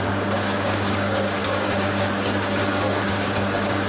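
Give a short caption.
Candy Superautomatic 98 front-loading washing machine's wash motor humming steadily as it turns the drum of wet towels.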